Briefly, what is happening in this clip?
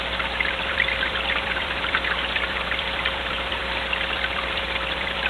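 Steady crackly hiss with a constant low hum and a faint steady tone underneath, unchanging throughout, with no distinct animal calls.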